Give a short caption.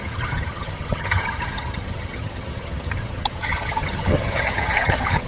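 River water heard from just under the surface: a low swirling and bubbling.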